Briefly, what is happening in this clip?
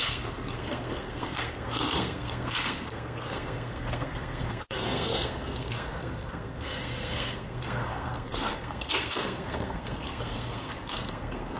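Close-up eating sounds of wide flat mianpi noodles in chili oil: wet slurps as strips are sucked into the mouth, with chewing and lip smacks at irregular intervals over a faint low hum.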